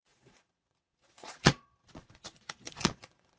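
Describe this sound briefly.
A few short, sharp clicks and taps with near-silent gaps between them.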